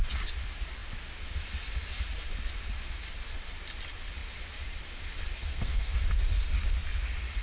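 Low rumble of wind on a helmet-mounted GoPro's microphone, with one sharp knock just after the start and a few faint clicks later on.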